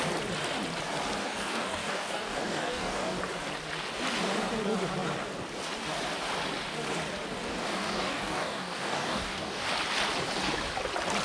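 Steady splashing and sloshing of muddy pond water as many people wade through it and plunge bamboo polo fish traps, with voices calling in the background.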